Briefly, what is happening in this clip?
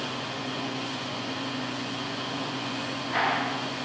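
A steady machine hum with a few fixed tones under an even hiss.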